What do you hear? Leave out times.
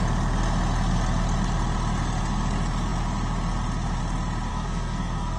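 Farmtrac Atom 26 compact tractor's three-cylinder diesel engine running steadily under load as it pulls a three-furrow ridger through the soil.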